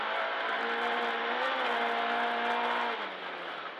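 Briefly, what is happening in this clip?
Ford Fiesta R2 rally car's four-cylinder engine, heard from inside the cockpit, running hard at high revs in fourth gear.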